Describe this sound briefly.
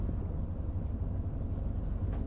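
Fishing boat's engine running steadily with a low drone.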